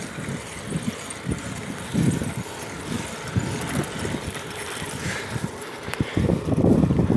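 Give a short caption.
Riding noise picked up by a camera on a moving bicycle: a steady rush of tyres on asphalt with irregular low wind buffeting on the microphone.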